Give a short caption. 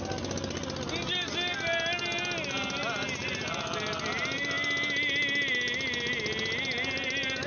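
A motorboat's engine running steadily with a fast, even knocking beat, with men's voices loud over it.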